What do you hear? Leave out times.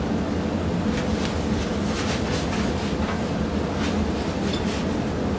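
Scattered faint clicks and taps of painting tools being handled.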